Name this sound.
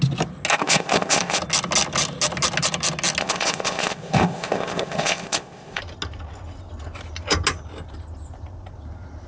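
ratchet wrench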